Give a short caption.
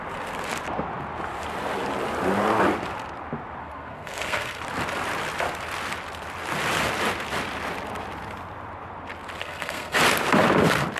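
Clear plastic packing wrap being torn open and pulled off a kayak, crinkling and ripping in irregular bursts, with cardboard packing sliding and rustling.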